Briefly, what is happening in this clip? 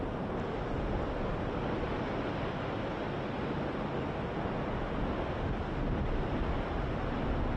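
Low, steady roar of the erupting Fissure 8 lava fountain mixed with wind buffeting the microphone, swelling in gusts now and then.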